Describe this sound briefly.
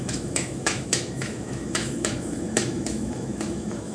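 A fork pricking holes in a thin pizza dough base in a steel plate.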